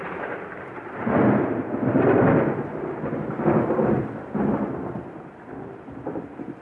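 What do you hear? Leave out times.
Rolling thunder.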